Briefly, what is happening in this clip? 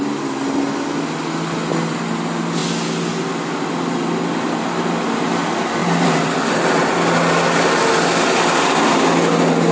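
Class 170 Turbostar diesel multiple unit.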